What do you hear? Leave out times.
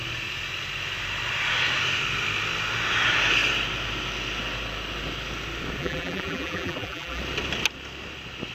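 Wind rushing over the microphone together with the running engine and tyre noise of a large touring scooter under way.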